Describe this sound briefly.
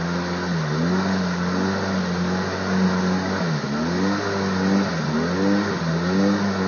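ATV engine working under load through deep mud and water.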